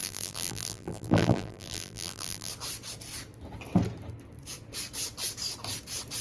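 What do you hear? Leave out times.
A strip of abrasive cloth is pulled back and forth around a steel drive axle shaft, polishing its bearing and seal surfaces.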